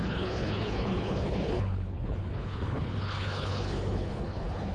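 Wind rushing over the microphone of a cyclist riding on a road, over the steady drone of motor traffic; a brief sharp click a little under two seconds in.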